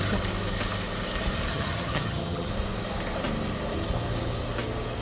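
Flour-coated chicken wings deep-frying in hot oil, a steady sizzle with a low hum underneath. This is the first frying that crisps the coating.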